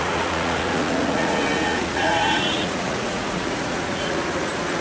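Steady noise of passing road traffic, with a low engine hum early and short vehicle-horn toots between about one and a half and three seconds in.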